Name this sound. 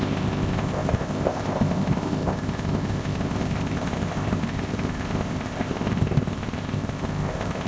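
helicopter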